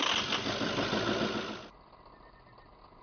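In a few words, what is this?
engine starter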